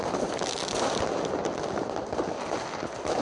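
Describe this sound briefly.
New Year's Eve fireworks: a continuous din of many distant bangs and crackling rockets and firecrackers.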